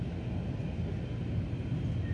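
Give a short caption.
Steady low engine and road rumble heard inside a moving city bus.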